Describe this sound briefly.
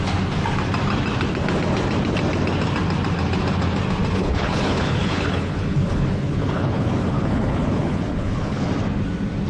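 A high-reach demolition excavator's diesel engine runs steadily under load while its crusher jaws break concrete, with debris crumbling and clattering down.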